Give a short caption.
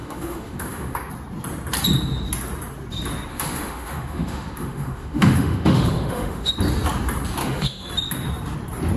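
Table tennis rally: the ball clicks irregularly off the bats and bounces on the table, with short high pings.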